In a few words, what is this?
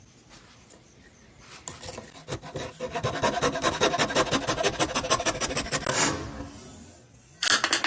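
hacksaw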